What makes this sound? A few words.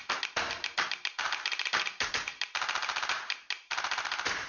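clicks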